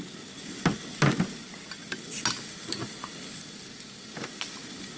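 Deer steak frying in butter in a pan, sizzling steadily, with several sharp clicks and knocks from handling the pan and utensil; the loudest come about a second in.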